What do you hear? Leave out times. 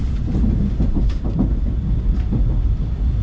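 Shinkansen bullet train running, heard inside the passenger cabin: a steady low rumble with scattered faint clicks.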